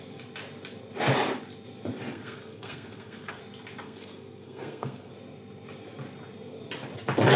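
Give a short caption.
Potting compost being scooped by hand and dropped into a square plastic plant pot, with dry rustling and scraping and a few sharp knocks of hands and pot against the plastic trays and table.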